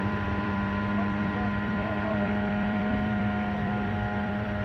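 Radio-controlled scale model of a J2M Raiden fighter flying overhead, its motor giving a steady droning hum that swells slightly in the middle.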